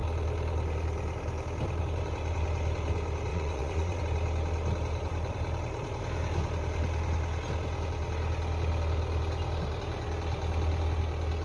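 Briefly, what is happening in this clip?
Belarus 510 tractor's four-cylinder diesel engine running steadily under load, pulling a mounted potato planter through the furrows.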